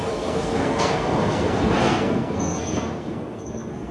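Old Glasgow Underground train running into a tunnel station platform: a dense rumble that swells to its loudest about two seconds in and then eases off, with a thin high squeal near the end.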